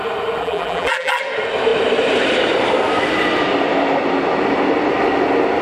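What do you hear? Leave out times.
Esslinger diesel railcar passing close by: its engine and running noise build as it approaches, with steady held tones over the noise.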